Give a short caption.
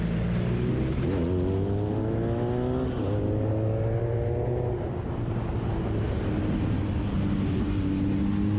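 Motorcycle engine accelerating and easing off on a winding road, its pitch rising several times as it pulls through the revs and falling between, with wind noise.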